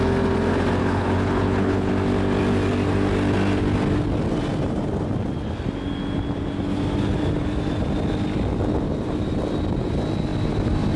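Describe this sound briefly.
Side-by-side UTV engine running steadily as it drives along a paved road, heard from inside its open cab; the engine note shifts in pitch a few times.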